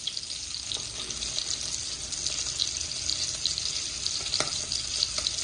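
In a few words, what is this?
water tap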